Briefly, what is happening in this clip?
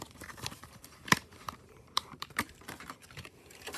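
Clear plastic blister packaging of a toy car crinkling and its cardboard backing card tearing as the pack is opened by hand, with scattered sharp clicks and snaps of the plastic.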